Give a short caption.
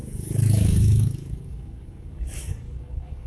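Suzuki Carry pickup's engine running with road noise, heard inside the cab as a steady low rumble.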